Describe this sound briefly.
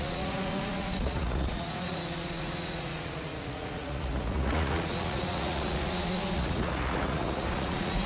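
Quadcopter motors and propellers buzzing, heard through the onboard camera with rough noise over them.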